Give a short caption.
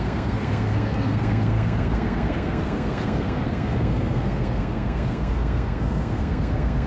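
Road traffic noise: a steady low rumble of vehicles.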